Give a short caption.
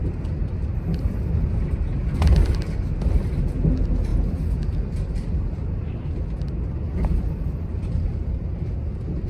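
Interior sound of a city express bus under way.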